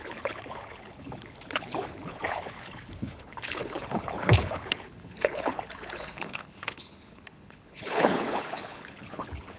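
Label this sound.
kayak paddle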